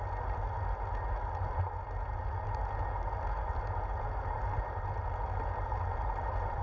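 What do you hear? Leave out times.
Steady wind rumble and road noise on a handlebar-mounted GoPro Hero 4 on a moving bicycle, deep and unbroken.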